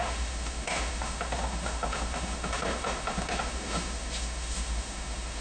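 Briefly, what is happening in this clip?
Scattered light clicks and taps of a Phillips screwdriver driving a small screw into a ZX81's plastic base, with the case shifted on the tabletop.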